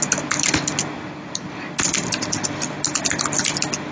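Typing on a computer keyboard: rapid key clicks in two runs, one in the first second and another from about two seconds in, with a short pause between.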